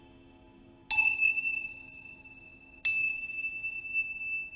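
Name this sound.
bell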